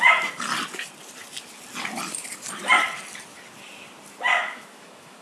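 Two dogs play-wrestling, with about four short barks spread through the few seconds.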